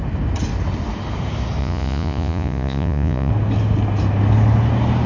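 Cars driving across a railroad grade crossing: steady road noise, with a car's low engine hum growing louder from about three seconds in as it comes over the tracks.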